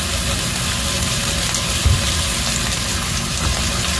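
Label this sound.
frying vegetables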